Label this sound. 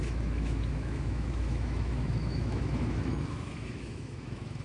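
traffic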